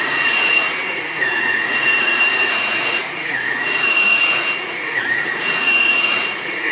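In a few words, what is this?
vacuum cleaner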